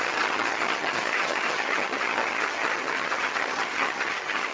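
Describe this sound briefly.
Audience applauding.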